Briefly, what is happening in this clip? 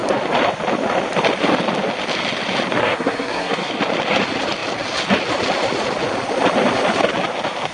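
Wind buffeting a cyclist's camera microphone while riding, an uneven rushing noise with road and traffic noise beneath it.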